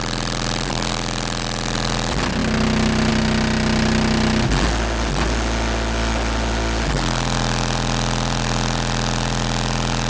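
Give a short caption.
Car audio system with four 15-inch SSA subwoofers on 7000 W RMS playing at competition level.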